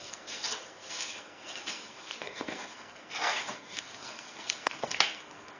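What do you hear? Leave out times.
Cardboard box flaps and a foam packing insert being handled and lifted out, irregular rustling and scraping of cardboard with a few light knocks.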